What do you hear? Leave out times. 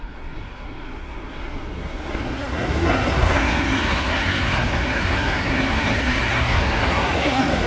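Deutsche Bahn InterCity train passing at speed.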